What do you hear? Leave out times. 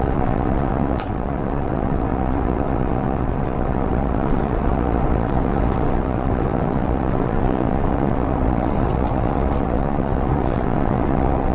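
Steady in-flight cabin noise of an Airbus A350-900 at cruise altitude: an unbroken rush of airflow and engine noise.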